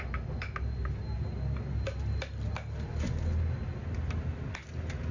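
Stall clatter: irregular sharp clicks and knocks of steel and glass on a steel counter, over a steady low rumble of background traffic.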